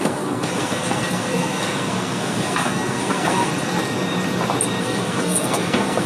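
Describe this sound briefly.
Steady mechanical drone of a boatyard travel lift's machinery, with scattered metallic clinks and clanks.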